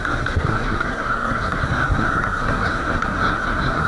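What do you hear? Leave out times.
Bicycle rolling over packed snow and ice: a rough, continuous rumble from the tyres and frame, with scattered knocks and rattles from bumps, over a steady high hum.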